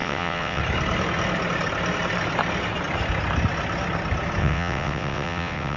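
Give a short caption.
JCB 3DX backhoe loader's diesel engine running steadily.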